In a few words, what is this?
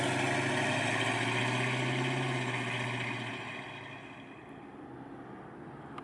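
car engine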